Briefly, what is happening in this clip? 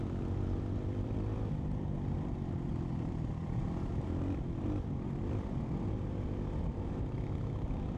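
Honda CRF100F dirt bike's single-cylinder four-stroke engine running under way on a gravel trail, its pitch rising and falling several times with the throttle.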